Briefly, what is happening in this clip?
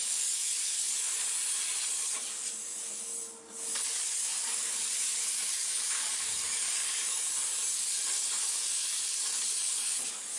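Plasma cutter cutting 14-gauge sheet steel.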